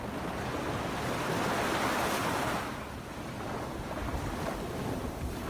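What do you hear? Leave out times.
Small waves breaking and washing up a sandy beach.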